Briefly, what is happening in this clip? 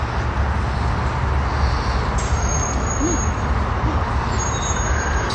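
Steady background noise.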